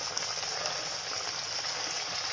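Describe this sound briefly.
Semolina golgappa puris deep-frying in hot oil in an iron kadhai: a steady sizzle with a few faint small crackles.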